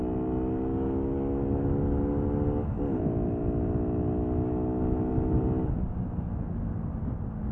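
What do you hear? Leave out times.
Four-stroke moped engine under hard acceleration, its note climbing slowly in each gear.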